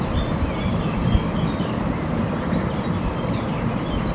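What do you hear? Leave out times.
Outdoor riverbank ambience.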